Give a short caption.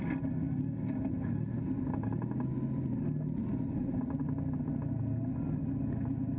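T-72 tank's V12 diesel engine running with a steady, even drone, heard from a camera mounted on the tank's hull as it moves forward.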